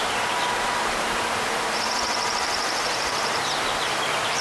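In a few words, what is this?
songbird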